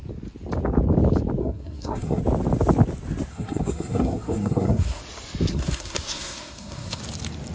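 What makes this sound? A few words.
wind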